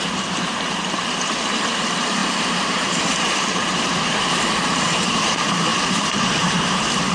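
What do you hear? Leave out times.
Whitewater river rushing steadily, a continuous noisy wash that swells a little mid-way, with a few short knocks.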